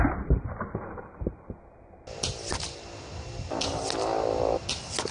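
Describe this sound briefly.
A string of sharp cracks from a Kral Arms Puncher Armour .22 bullpup PCP air rifle being fired at a paper target, about twenty shots at irregular intervals, often in close pairs.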